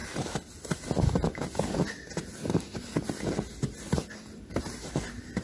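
Bare feet walking through fresh snow: a soft crunch with each step, about two steps a second, heaviest a little over half a second in.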